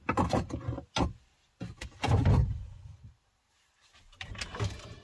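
A slide-out drawer and cookware being handled in a small van kitchen: a run of clunks and knocks, the loudest about halfway through, then softer rustling near the end.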